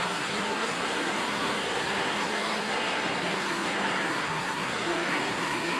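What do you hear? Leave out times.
Heavy truck engine labouring at low speed, its note wavering and slowly sinking, over the rush of a fast river.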